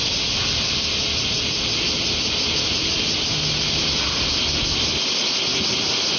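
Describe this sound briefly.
Chorus of summer cicadas: a steady, shrill high buzz with a fast pulse, over a low background rumble.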